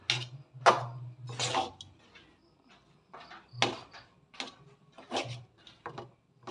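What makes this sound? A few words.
spatula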